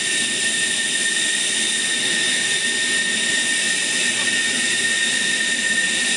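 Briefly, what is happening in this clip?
F-16's jet engine idling with a loud, steady high whine.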